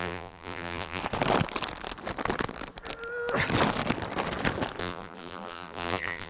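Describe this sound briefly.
Large plastic snack bag crinkling loudly in repeated bursts as a hand rummages inside it.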